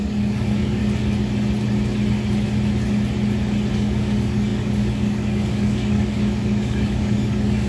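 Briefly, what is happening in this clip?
Steady electric hum of an aquarium pump running a bubbling larval kreisel.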